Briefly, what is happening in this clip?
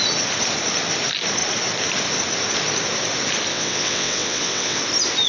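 Steady high-pitched trill of an insect chorus.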